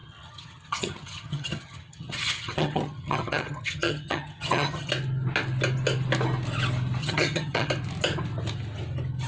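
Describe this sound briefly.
Steel tire levers clinking and scraping against a spoked steel motorcycle rim in many irregular sharp knocks as the tyre bead is pried over the rim edge.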